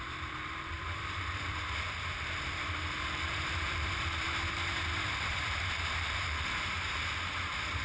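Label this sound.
wind noise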